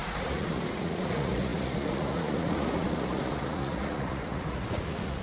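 Waves breaking and washing up a small sandy beach in a steady wash of surf, with wind rumbling on the microphone.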